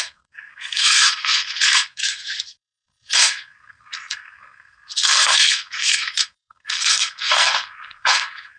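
Handling noise from a folded pop-up changing tent in its nylon carry bag: short rustling, scraping bursts of fabric, with two sharp clicks, one near the start and one about three seconds in.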